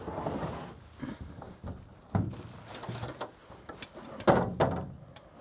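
A removable aircraft seat being stowed through a baggage hatch: rustling of its padded cover, then a few separate knocks as its metal frame bumps the compartment. The loudest knock comes about four seconds in.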